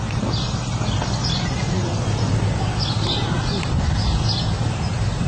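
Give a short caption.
Outdoor ambience.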